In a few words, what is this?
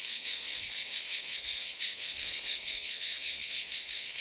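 insects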